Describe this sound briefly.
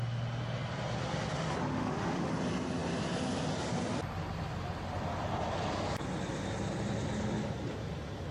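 Highway traffic passing close by: pickup trucks towing trailers and a semi truck, with engine and tyre noise.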